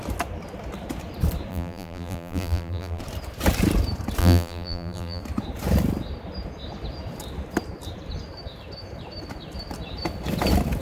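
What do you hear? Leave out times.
Great tits pecking and hopping on a wooden feeder tray of loose seed: many quick taps and clicks of beaks and feet on wood and husks, with brief wing flutters as birds land and leave.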